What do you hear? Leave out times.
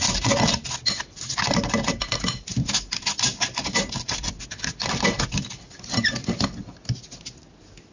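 A toothbrush scrubbing circuit boards wet with isobutyl alcohol.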